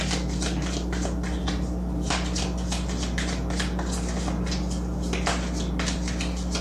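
Tarot cards being shuffled by hand: a run of soft flicks and clicks, with a few sharper snaps, over a steady low hum.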